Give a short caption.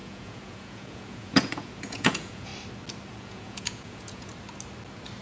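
Metal wrenches and hand tools clinking and clattering as they are picked through in a tool chest drawer: irregular sharp clinks, with a few louder clanks.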